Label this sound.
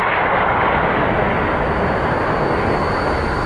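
jet airliner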